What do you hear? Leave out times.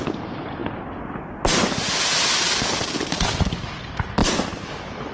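Professional fireworks display: aerial shells bursting in a long series of sharp bangs, some in quick clusters, each trailing off in an echo.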